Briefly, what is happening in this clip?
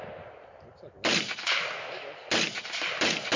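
AR-15 pistol with a two-and-a-half-inch barrel and an adjustable gas block firing.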